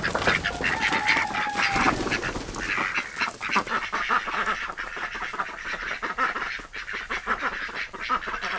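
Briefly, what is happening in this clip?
A flock of domestic ducks quacking and chattering, many short calls overlapping without a break.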